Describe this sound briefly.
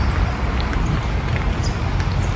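Steady rain, a dense patter of drops with scattered sharp ticks close by, over a low rumble.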